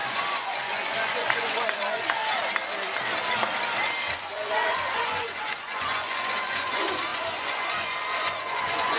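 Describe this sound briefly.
Stadium crowd cheering, with many overlapping voices, shouts and whoops, as a football team runs out onto the field.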